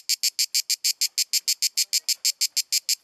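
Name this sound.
cicada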